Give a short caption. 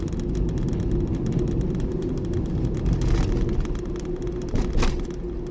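Steady engine and tyre road noise inside a moving car, picked up by a dashboard camera.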